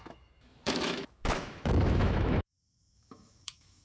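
Several loud explosions over about two and a half seconds, the last one running on for most of a second before cutting off suddenly. After that, a faint steady high-pitched whine with a single click.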